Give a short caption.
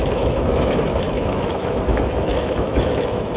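Motorcycle running steadily while being ridden over a rough dirt road, engine and road noise blended together.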